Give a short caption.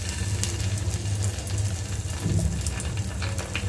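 Hot oil in a nonstick frying pan sizzling and crackling as slices of frozen egg are dropped in to fry.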